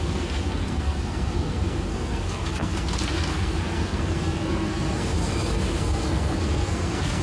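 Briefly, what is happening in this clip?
Steady low rumble of roadside traffic, with a few faint light clinks of metal.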